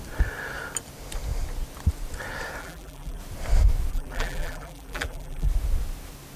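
Metal clutch parts being handled, with scattered light clicks and a couple of dull knocks, while a person breathes in soft puffs every couple of seconds.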